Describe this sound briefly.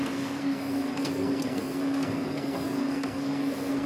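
ST440 semi-automatic wire saddle stitching machine running with a steady hum and a few faint clicks.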